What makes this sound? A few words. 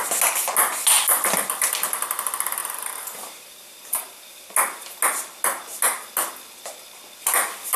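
table tennis ball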